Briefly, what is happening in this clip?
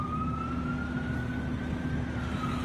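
Fire engine siren wailing in repeated cycles, each rising quickly and falling slowly, over the truck's steady engine running.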